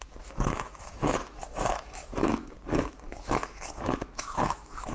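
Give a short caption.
Close-miked crunching and chewing of hard, sugar-coated blue candy cubes: a dense run of crisp crunches throughout.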